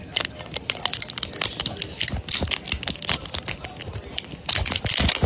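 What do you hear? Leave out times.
Ace Dragon Beyblade being fitted back together by hand, its metal disc and plastic parts clicking and scraping against each other in a dense run of small clicks and rubs.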